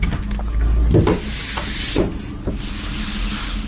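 Handling noise from paper record sleeves and a cardboard album jacket being moved on a wooden table: a few light knocks, then a steady rustling, sliding hiss in the second half.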